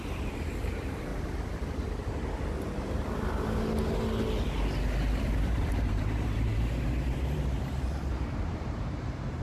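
Street traffic: a motor vehicle passes close by, its engine and tyre noise growing louder towards the middle and then fading.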